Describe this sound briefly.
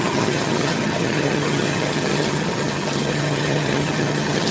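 MEMU train's horn sounding two long blasts as it approaches.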